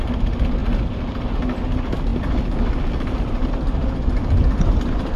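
Steady rolling noise of a bicycle in motion, with an uneven low rumble and a faint steady hum.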